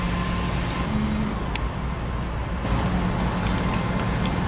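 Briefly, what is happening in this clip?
Steady low rumble of motor vehicles, like road traffic, with a low engine hum.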